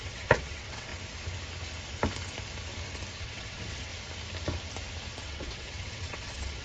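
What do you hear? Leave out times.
Tomatoes, onion and beef strips sizzling steadily in a frying pan while a wooden spatula stirs them.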